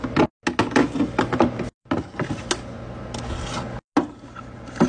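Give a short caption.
Skincare jars, tubes and bottles being set down and slid onto the plastic grid shelves of a mini fridge.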